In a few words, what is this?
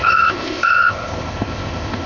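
reversing alarm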